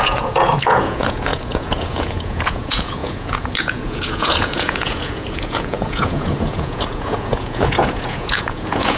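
Close-miked crunching and chewing of crispy fried chicken. A loud crisp bite comes right at the start, then irregular crunches and wet mouth sounds as it is chewed.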